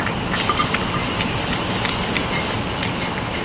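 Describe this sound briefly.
Ragdoll cat lapping milk from a stainless steel bowl.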